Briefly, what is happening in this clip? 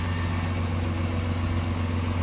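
The 300-horsepower PACCAR diesel engine of a 2019 Kenworth T270 rollback tow truck idling steadily.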